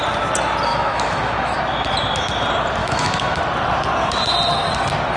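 Busy volleyball tournament hall: volleyballs being hit and bouncing on many courts as scattered sharp smacks over a steady murmur of voices, with a couple of brief high-pitched tones. The whole carries the echo of a very large hall.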